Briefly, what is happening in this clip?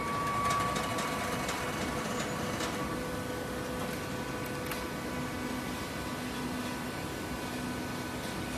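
Horizontal hydraulic baler running: a steady machine hum with constant whining tones.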